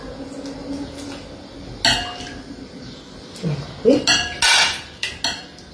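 A metal spoon clinking against a ceramic bowl while scooping and drizzling an oily herb sauce: a few scattered sharp clinks, the loudest about four and a half seconds in.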